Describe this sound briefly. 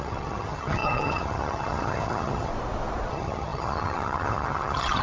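Wine glasses set down upside down on stone.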